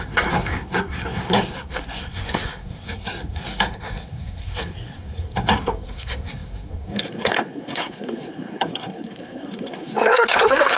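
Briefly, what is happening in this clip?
Light clicks and knocks of metal parts being handled while an AC accumulator is fitted into its bracket.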